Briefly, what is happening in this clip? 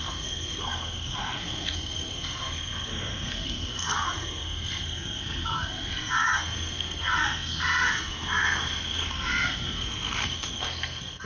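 A bird giving short calls over and over, in runs of three or four with pauses between. A steady high-pitched hum sits underneath.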